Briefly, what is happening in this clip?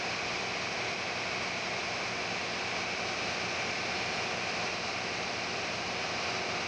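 Tourist boat's engine running steadily at cruising speed: a loud, unchanging drone with a faint steady hum in it.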